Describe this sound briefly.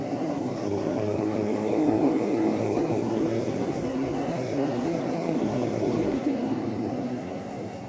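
KTM 990 SMR supermoto's V-twin engine with a Leo Vince exhaust, heard on board with wind noise.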